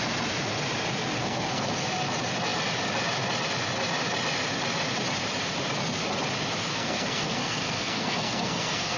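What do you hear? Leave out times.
Freight train hauled by an EF210 electric locomotive passing through a station: a steady rumble and clatter of wagon wheels over the rail joints.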